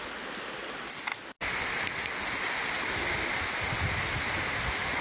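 Steady rush of a shallow river flowing over a stony bed. The sound drops out for an instant about a second in and comes back a little louder.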